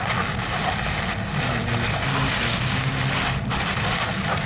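Plastic bubble wrap crinkling and rustling as it is handled and pulled open by hand.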